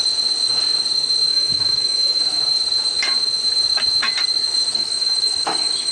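Metal clicks and knocks from a hand-operated cast-iron screw press being worked by hand, a few scattered through the second half. A steady high-pitched whine runs throughout and is the loudest sound.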